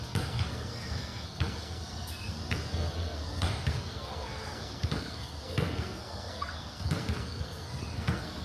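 Basketball bouncing on a concrete court: single, sharp bounces about once a second, unevenly spaced, about eight in all.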